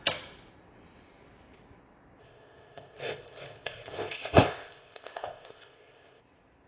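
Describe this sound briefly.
A metal threaded rod being worked into a CNC machine's frame by hand.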